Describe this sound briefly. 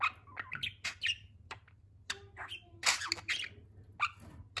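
Budgerigar chattering: an irregular run of short chirps, clicks and warbles.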